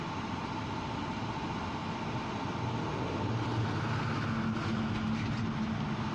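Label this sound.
garbage truck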